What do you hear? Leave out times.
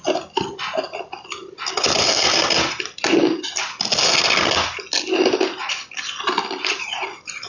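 Crunchy bites into a large, airy blue-green disc of crisp food, about seven loud crackling crunches spread through, with close-up chewing and small crackles in between.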